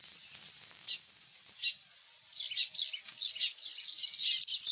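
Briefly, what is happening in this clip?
Baya weavers chattering in repeated bursts of high, scratchy chirps, over a steady high-pitched insect buzz that pulses evenly.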